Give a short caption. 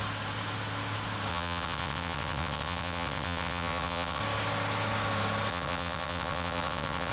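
Ford TW30 tractor's turbocharged six-cylinder diesel engine running steadily under load while driving a New Holland 4860S large square baler, the engine drone growing gradually louder as the tractor comes closer.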